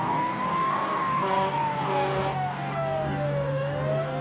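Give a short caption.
A slow wailing siren.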